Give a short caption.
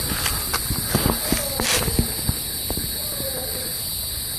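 Footsteps on a gravel track: irregular short crunches throughout, under a steady high-pitched insect drone.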